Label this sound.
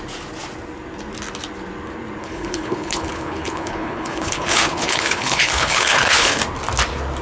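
plastic packaging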